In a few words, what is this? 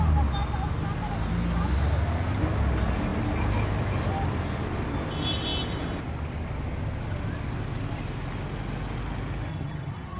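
vehicle engine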